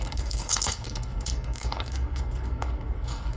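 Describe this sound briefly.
Small cardboard toy-car box handled and opened by hand.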